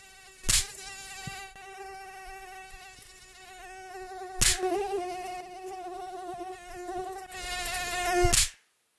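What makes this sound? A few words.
mosquito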